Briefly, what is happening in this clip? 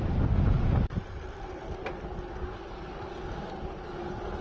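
Wind buffeting the microphone over the rumble of bicycle tyres rolling on a dirt road.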